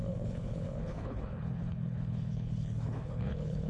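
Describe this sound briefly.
Yamaha MT-03 motorcycle engine under way, recorded from the rider's position, rising in pitch under acceleration and dropping at gear changes several times over. Steady wind and road noise runs underneath.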